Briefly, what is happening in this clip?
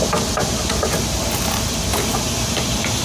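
Oil filter pliers being fitted and gripped on a small engine's spin-on oil filter: scattered light metallic clicks and taps, about a dozen irregularly spaced.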